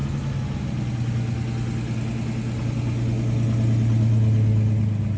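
Engine of a vintage Chevrolet 3100 pickup running steadily as the truck rolls slowly past, growing louder to a peak about three and a half to four and a half seconds in, then easing off.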